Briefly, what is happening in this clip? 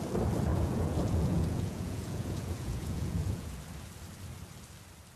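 Thunder rolling over the steady hiss of rain.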